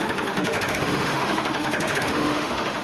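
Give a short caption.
Ford 3600 tractor's three-cylinder engine idling steadily with an even, rhythmic chug.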